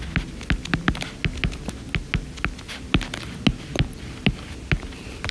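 A stylus tapping and clicking on a tablet's glass screen during handwriting: a quick, irregular string of sharp ticks, about two or three a second.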